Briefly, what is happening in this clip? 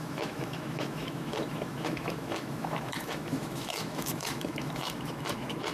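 Close-miked chewing of a mouthful of fresh napa-cabbage kimchi rolled around rice.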